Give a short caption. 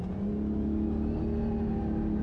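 Turbocharged 6.0-litre LQ4 V8 in a 1972 Camaro.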